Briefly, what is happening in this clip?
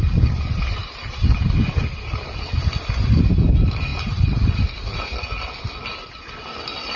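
A metal food bowl scraping across concrete as a puppy shoves it along with its head inside, the bowl ringing with a steady high tone over a low rumble that swells and fades.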